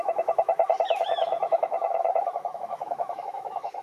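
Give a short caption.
Male cururu toad calling: a long, rapid, evenly pulsed trill that runs through without a break.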